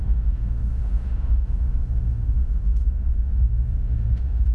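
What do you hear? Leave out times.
Cabin sound of a 2016 Chevrolet Silverado 1500 pickup being driven: a steady low road rumble under the engine note.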